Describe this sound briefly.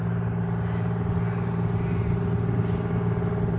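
Diesel engines of the vintage EMC rail motor 63RM, twin Detroit Diesel 6-71 two-strokes, running with a steady deep hum that grows gradually louder as the railcar comes closer.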